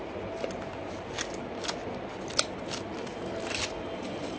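Paper being handled: stiff drawing-paper flaps rustling and crackling as they are lifted and swung open, with several crisp snaps, the loudest about halfway through.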